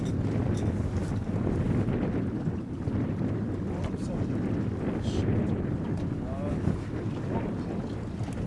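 Wind buffeting the microphone on a boat at sea, a steady low rumble, with faint voices near the end.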